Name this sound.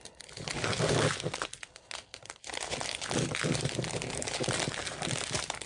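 packaging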